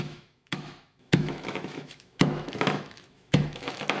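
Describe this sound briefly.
Shelled pistachios in a plastic bag: the plastic crinkles as the bag is handled.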